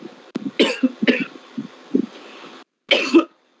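A person coughing several short times, the last cough, near the end, the loudest.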